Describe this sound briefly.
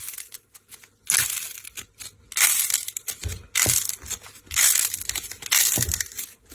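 Hands squeezing teal squishy balls with a thin, wrinkled outer skin.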